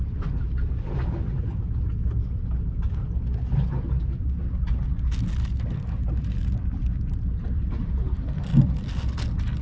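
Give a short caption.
Kittens chewing and lapping wet kitten food from a bowl right next to the microphone: scattered small wet clicks over a steady low rumble.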